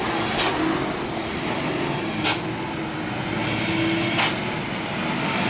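Hino diesel tanker truck passing close by and pulling away uphill, its engine running steadily, with five short sharp sounds spaced one to two seconds apart.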